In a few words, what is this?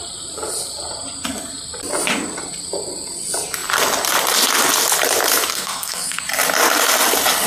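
rustling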